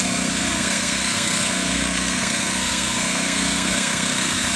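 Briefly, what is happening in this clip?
Small petrol engine, most likely on the mixer, running steadily at a constant speed, with a slow, even pulse in its tone.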